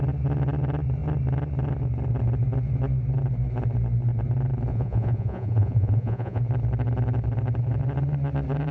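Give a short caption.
Quadcopter's electric motors and propellers heard from an onboard camera.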